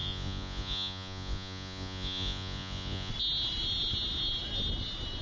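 Many motorcycles running together in a slow mass ride, a dense engine rumble. Over it a high-pitched tone sounds in short blasts, then holds steadily from a little past halfway.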